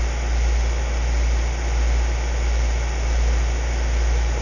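A steady, deep machine hum that swells and fades in a slow, regular pulse.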